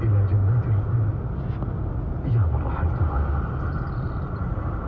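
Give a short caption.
Steady road and engine noise inside a car cruising at highway speed, with a low male voice heard over it.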